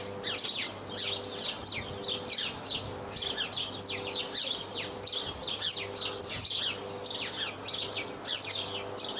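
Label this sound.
songbird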